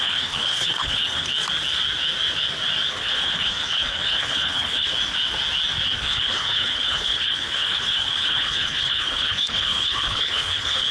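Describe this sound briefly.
A chorus of frogs calling without a break, a dense, rapidly pulsing trill, with a few faint clicks.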